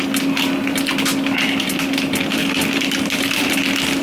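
Chewing and wet mouth clicks from people eating a cream-filled muffin, heard as many small irregular crackles, over a steady hum.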